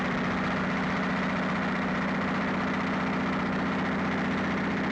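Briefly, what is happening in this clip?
A large engine idling steadily with an even, unchanging hum.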